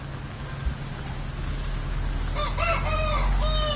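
A rooster crowing once, starting about two and a half seconds in: a few short notes, then a longer held note that falls at its end.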